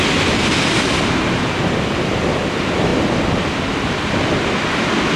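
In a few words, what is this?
sea waves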